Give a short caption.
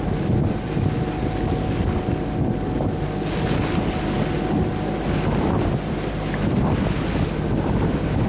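A Gulfstar 40 sailboat under power: its inboard engine runs with a steady drone, mixed with wind buffeting the microphone and the wash of water.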